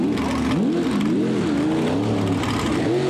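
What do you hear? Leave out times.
Mud racing trucks' engines revving hard at full throttle, the pitch rising and falling as they power through the mud pit.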